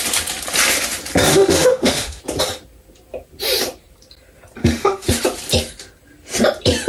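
A woman coughing again and again in several bouts, with a lull about two and a half to four and a half seconds in.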